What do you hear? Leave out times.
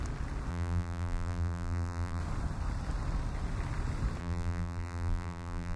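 Steady wind and road noise from a Yamaha XTZ 250 motorcycle riding on a wet highway in the rain: a low rumble with the hiss of rain and wet tyres over it.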